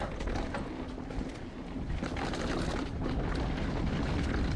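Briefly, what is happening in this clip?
Mountain bike riding fast down a dry dirt trail: wind buffeting the rider-mounted camera's microphone over the rush of tyres on loose dirt and the rattle of the bike.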